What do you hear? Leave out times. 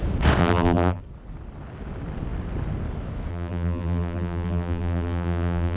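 Wind buffeting a GoPro's microphone during a parachute descent, a steady rushing.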